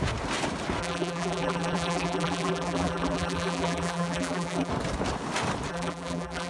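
Steady rush of water and spray against a moving boat on a choppy sea, with many small sharp splashes through it.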